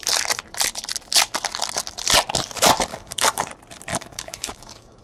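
Foil wrapper of a 2018 Panini Elite Extra Edition baseball card pack being torn open and crinkled by hand: a quick run of crinkling rips and crackles that ends about four and a half seconds in.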